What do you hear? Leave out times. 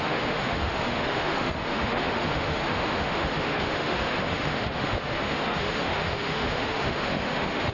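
Powerboat running fast: wind buffets the camera microphone and water rushes and hisses past the hull in a steady, loud noise.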